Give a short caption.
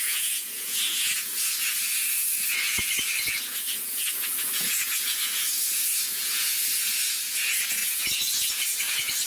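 Compressed-air blow gun hissing as it blows trapped dirt from around the fuel pump module's lock ring on a truck fuel tank.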